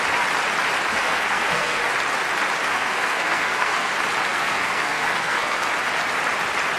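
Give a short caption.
Steady, dense crowd noise from many people at once, with no single voice standing out.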